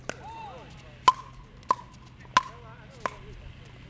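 Pickleball rally: a hard paddle striking the hollow plastic ball, a sharp pop five times, about every two-thirds of a second after the first.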